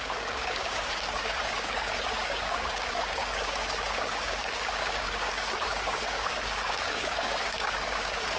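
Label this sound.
aquarium water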